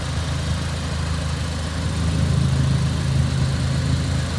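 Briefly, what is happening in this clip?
Ford Fiesta ST-2's turbocharged 1.6-litre four-cylinder engine idling steadily.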